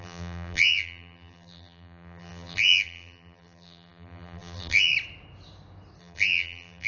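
Grey cockatiel giving loud, shrill contact calls: five short calls about two seconds apart, the last two closer together.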